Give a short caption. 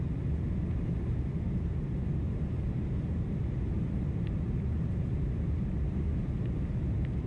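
Steady low roar of jet engines and rushing air heard inside an airliner cabin during the climb after take-off.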